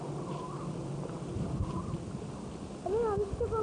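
A high-pitched call that wavers up and down in pitch, starting about three seconds in, over the steady hum and hiss of an old video recording, with a single thump about two seconds in.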